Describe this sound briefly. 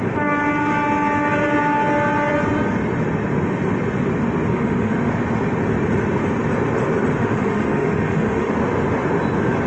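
Rajdhani Express passenger train running through a station without stopping.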